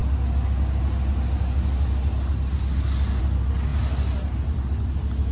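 Steady low engine rumble from a large motorised sailing yacht idling at its berth, with a general hiss of harbour noise over it.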